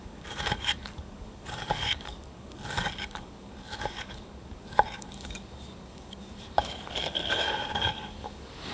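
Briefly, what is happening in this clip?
A knife slicing and dicing fresh strawberries on a wooden cutting board.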